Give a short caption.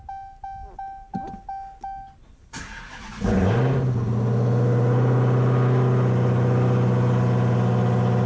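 Dodge Challenger SRT Hellcat's supercharged 6.2-litre V8 being started. A few clicks and the car's warning chime sounding several times come first.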